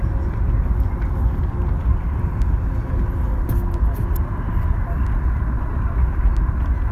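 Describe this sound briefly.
Steady low rumbling background noise with a faint, thin steady tone above it; no speech.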